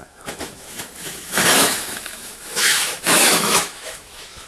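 Packing material being pulled and shifted inside a large 3D printer shipping box, rubbing and scraping. Three rough rubs come in the middle, the last the longest.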